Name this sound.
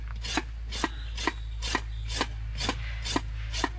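cleaver chopping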